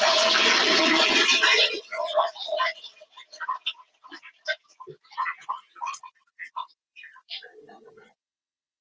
Vocaroo 21 Dec 2022 19 46 31 CST 1iohMmVrw0mW
Just me peeing.